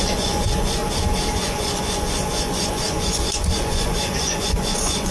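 Scissors cutting around a small paper cut-out, faint snipping with a sharper snip about three and a half seconds in.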